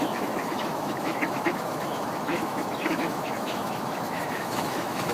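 A flock of mallards feeding together, giving soft, scattered quacks and short calls, fairly faint.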